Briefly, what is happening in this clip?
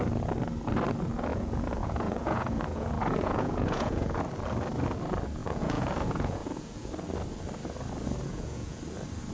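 Speedboat running at speed: wind buffets the microphone hard over the steady hum of the boat's motor and the rush of water along the hull.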